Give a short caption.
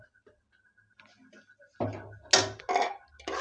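A metal ladle scraping and knocking against an aluminium pressure cooker and a kadai as thick mashed pav bhaji vegetables are scooped out: a few short, separate scrapes and knocks.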